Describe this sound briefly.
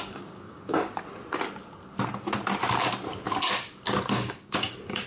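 Plastic and metal clicks and knocks from a Super 8 film cartridge, batteries and a Bauer C 4 Super camera being handled and its battery compartment opened.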